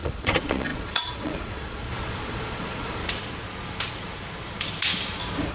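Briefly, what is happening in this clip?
A door being handled: a string of irregular clicks and knocks.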